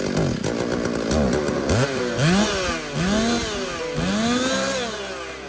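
Stihl MS382 two-stroke chainsaw engine running and revved up and let fall back about four times in quick succession, then easing down to a lower, steadier speed near the end.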